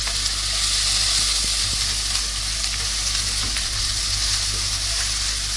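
Sliced onion and chopped garlic sizzling steadily in hot oil in a nonstick wok, with a few soft scrapes and taps of a silicone spatula stirring them as they sauté until fragrant.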